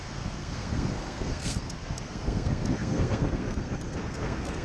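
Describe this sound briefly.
Strong wind buffeting the camera microphone in a steady low rumble, over the rush of a fast-flowing river.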